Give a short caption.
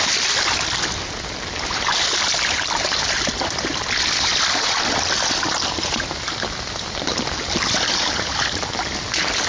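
A boxer dog splashing about in a shallow rain puddle.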